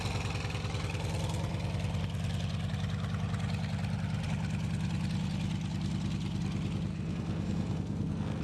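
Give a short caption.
Antonov An-2 biplane's nine-cylinder radial engine running steadily at taxi power as the aircraft taxis on grass, a loud low drone.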